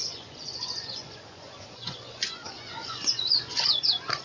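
Small birds chirping: a quick high trill about half a second in, then a few looping whistled calls in the second half, with a couple of sharp clicks among them.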